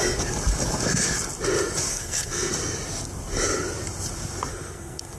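A person breathing hard and scuffing against rock and soil while crawling through a tight cave passage, with a few small knocks of stone.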